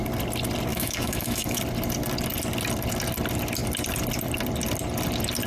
Soundscapes > Indoors
A recording of a pet water fountain running. Both the water stream produced and the whir of the motor and pump can be heard.